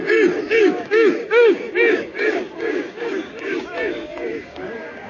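A large crowd of young men chanting a short shout in unison, over and over at about five shouts every two seconds, growing fainter through the second half.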